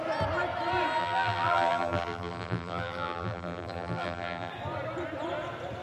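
A basketball being dribbled on a hardwood court, with low thuds now and then, under the babble of crowd voices in an arena.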